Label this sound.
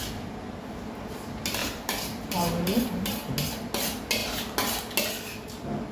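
cutlery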